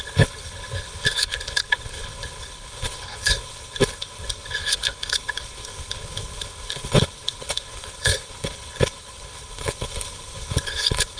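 Tokyo Marui M24 spring-powered bolt-action airsoft sniper rifle fired twice, two sharp snaps about five seconds apart. Bursts of faint clicking come between the shots.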